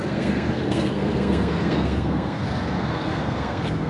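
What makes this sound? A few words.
tractor engine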